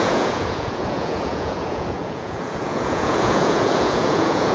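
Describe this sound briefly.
Surf breaking on a sandy beach.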